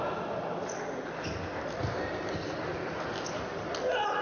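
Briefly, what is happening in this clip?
Table tennis ball clicking off bats and table during a doubles rally, sharp short strikes spread through the hall's ambience.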